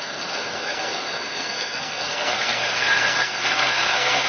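Benchtop table saw running faintly while a wooden board is ripped lengthwise into square bars: a steady whir-like hiss that grows a little louder in the second half.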